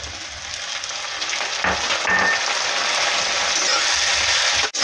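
Onion paste hitting hot oil in a kadhai and frying, a steady sizzle that grows louder as it spreads. Two short knocks about two seconds in.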